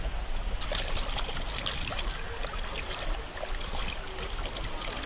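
Hand splashing and swishing in shallow river water while washing a muddy plastic toy, with many small irregular splashes and trickles.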